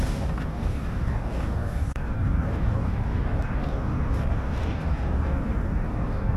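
Steady wind rushing over the microphone, with water washing along the hull of a small junk-rigged sailboat under way.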